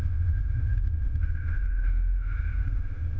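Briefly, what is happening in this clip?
Cabin sound of a BMW E36 320i's straight-six engine being driven hard, with tyre and road rumble underneath. Its loudness swells and dips several times as the driver lifts off and gets back on the throttle.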